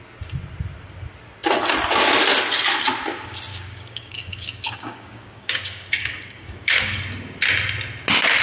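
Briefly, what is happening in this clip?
Glass marbles rolling and clattering down wooden marble-run tracks, with bursts of clicks and glassy clinks as they knock against the wood and each other.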